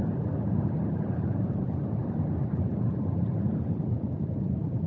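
Steady low rumble of a car's tyres and engine heard from inside the cabin as the car drives slowly along.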